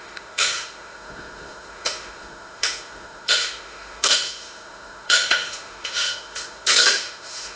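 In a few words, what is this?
saucepan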